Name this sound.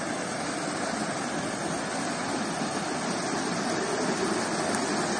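stream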